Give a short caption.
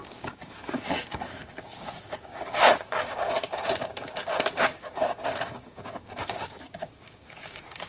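Cardboard trading-card box being torn open and its card packs pulled out and handled: a run of sharp tearing and rasping sounds.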